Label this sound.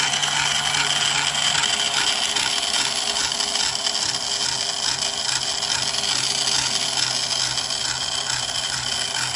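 toy mechanism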